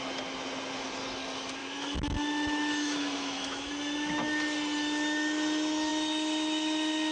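Shop vacuum running steadily, its hose sucking debris out of a car door cavity; the motor hum rises a little in pitch about three seconds in. A dull bump about two seconds in.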